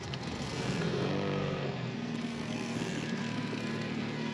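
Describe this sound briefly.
Tohatsu outboard motor running.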